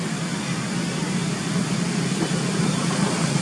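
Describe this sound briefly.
A steady low drone of outdoor background noise, even in level throughout.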